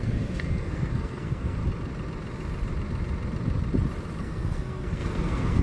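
Off-road 4x4 vehicle engine running with a steady low rumble.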